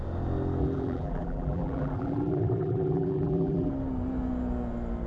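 125 cc motorcycle engine pulling uphill under steady throttle. It eases off briefly near one and a half seconds in, pulls again, then the revs fall away over the last second and a half. Wind rumble on the onboard microphone runs under it.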